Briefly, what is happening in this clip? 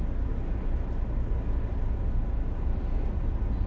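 Steady low rumble of a vehicle idling in stopped traffic, heard from inside its cabin, with a faint steady high whine.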